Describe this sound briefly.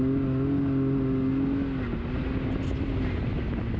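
Can-Am Maverick X3 XRC Turbo's three-cylinder turbocharged engine running under load while driving over sand dunes, heard on board; the revs rise and fall several times as the throttle is worked.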